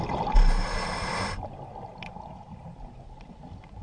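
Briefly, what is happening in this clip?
A scuba diver breathing through a regulator, heard underwater.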